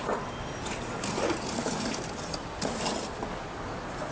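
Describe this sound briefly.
Lumps of charcoal clinking and scraping as they are shifted by hand in a sheet-metal barbecue box, a few light knocks scattered through.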